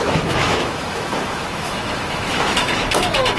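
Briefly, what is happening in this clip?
Steady low rumble of a car ferry's engines under way, heard from the open deck.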